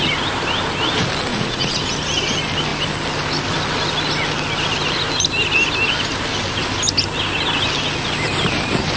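Small birds chirping and twittering on and off over a steady background hiss, with a faint low hum underneath.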